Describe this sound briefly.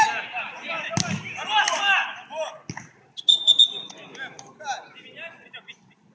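Players shouting on a small outdoor football pitch.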